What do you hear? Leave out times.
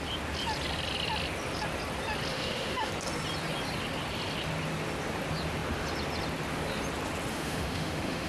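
Wetland birds calling.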